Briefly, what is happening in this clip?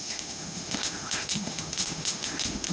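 Corn cobs roasting in a small fire of dry pine needles, crackling with many irregular sharp pops and snaps, the popping coming from the cobs as they roast.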